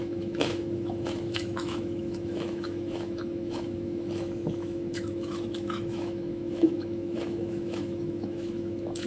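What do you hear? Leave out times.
Biting and chewing crisp raw cucumber: irregular crunches that come in clusters, over a steady low hum.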